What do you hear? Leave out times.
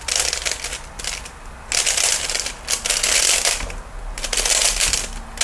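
A 3x3 Rubik's cube being turned fast in the hands: quick runs of plastic clicking and clacking as the layers snap round, in a speedsolve.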